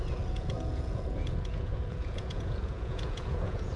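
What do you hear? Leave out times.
Steady low rumble of riding a bicycle over a paved path, wind and tyre noise picked up by the rider's camera, with scattered light ticks.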